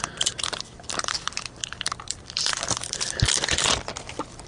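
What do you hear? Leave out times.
Foil trading-card pack being torn open and its wrapper crinkled.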